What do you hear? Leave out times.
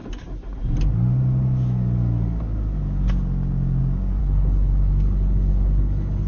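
A Nissan Altima's 2.5-litre four-cylinder engine starting by push button. After a few faint clicks.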